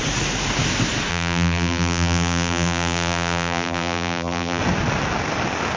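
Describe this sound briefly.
Heavy rain pouring steadily, a dense even hiss, with the low rumble of vehicles driving along the wet road.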